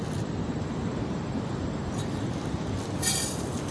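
Steady low rumble of wind and surf. About three seconds in, a brief crinkling rustle as a plastic bag is tipped to pour into a metal camping pot.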